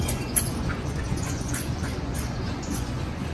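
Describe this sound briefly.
Beagles at play giving a few faint short yips over a steady low rumble of outdoor background noise, with scattered light clicks.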